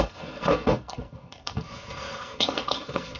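A small cardboard toy box and its contents being handled by hand: a few sharp knocks and taps, the loudest about half a second in, then scraping and rustling of the packaging around two and a half seconds in.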